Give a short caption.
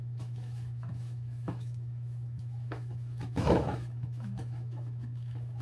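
A cardboard shipping box being handled and its packing tape cut open with scissors.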